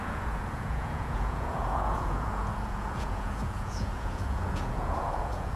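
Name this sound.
ambient noise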